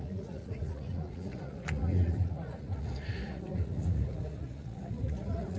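Indistinct murmur of voices over a low, steady room rumble, with a single light click about two seconds in.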